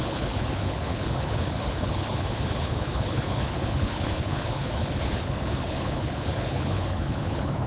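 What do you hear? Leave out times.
Paint spray guns hissing steadily as a truck chassis is sprayed, over a steady low drone; the hiss dips briefly a few times.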